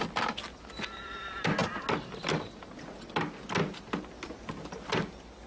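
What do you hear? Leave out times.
Film soundtrack of horses and a horse-drawn carriage: irregular hoof clops and wooden knocks.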